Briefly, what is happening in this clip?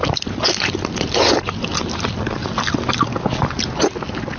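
Eating sounds: meat being bitten into and chewed, with many irregular wet clicks and crackles, and gloved hands tearing the meat apart and off the bone.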